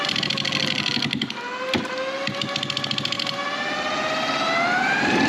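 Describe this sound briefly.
Electric wood lathe running with a bark-covered log spinning, the carbide turning tool chattering against the bark in rapid ticks.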